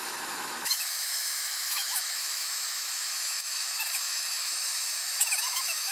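Bass fillets sizzling in oil in a small steel frying pan, with a few short metal squeaks and scrapes of a knife against the pan. The low roar of the MSR camp stove stops abruptly about half a second in, after a short blip right at the start.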